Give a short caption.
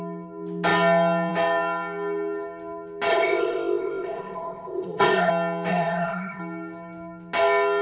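A single large bronze church bell swinging and ringing alone.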